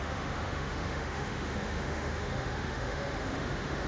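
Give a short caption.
Steady engine and road noise of convoy cars and SUVs running at low speed, with no sudden sounds.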